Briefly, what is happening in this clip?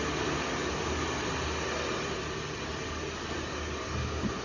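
Hand-held hair dryers blowing steadily during a blow-dry, a loud even rush of air with a faint motor whine.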